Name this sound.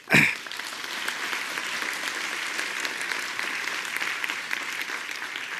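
audience applause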